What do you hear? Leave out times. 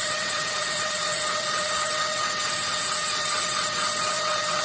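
Pneumatic air scribe running steadily with a buzz and a high hiss of air as its needle chips and smooths the rock matrix around an ammonite.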